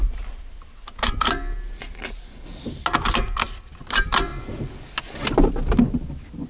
Sound effects > Vehicles
Locking/Unlocking Seatbelt
The click sounds of a seatbelt being locked and unlocked. Recorded with a 1st Generation DJI Mic and Processed with ocenAudio